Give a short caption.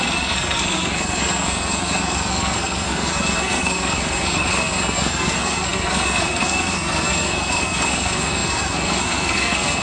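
MW200 crawler water well drilling rig drilling with its down-the-hole air hammer: a fast, steady, rattling hammering over the running engine.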